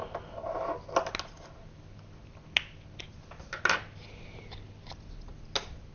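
Sharp plastic clicks and taps, about four of them a second or more apart, with soft handling rustle at first, as the plastic housing of a car windscreen rain sensor is pried apart by hand with a small tool.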